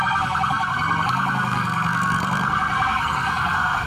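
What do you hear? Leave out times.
Police car siren sounding loud and continuously in a fast warble.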